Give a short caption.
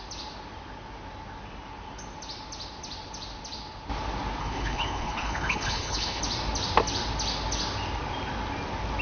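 Stripe-throated bulbul singing.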